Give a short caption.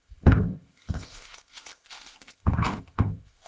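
Someone scrambling through dry undergrowth: dead leaves crunching and twigs snapping underfoot.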